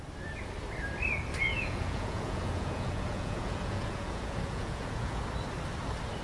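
Outdoor ambience: a steady low rumble that fades in at the start, with a few short bird chirps about half a second in and again near the end.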